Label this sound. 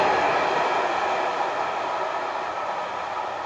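passenger train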